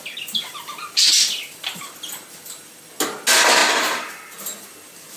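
A budgerigar chirping in short, soft notes, broken twice by much louder harsh noises: one brief, one longer that fades out.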